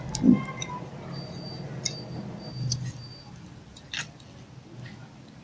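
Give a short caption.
Pomegranate rind cracking and tearing as gloved hands pull the scored fruit apart. Scattered crisp crackles and snaps come as the segments split open and the arils loosen.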